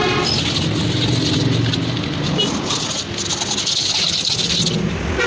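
Brush scrubbing and small metal rattles on a diesel truck engine's cylinder head, strongest about four seconds in, over a steady low hum of traffic.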